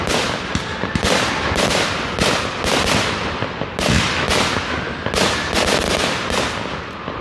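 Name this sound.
fireworks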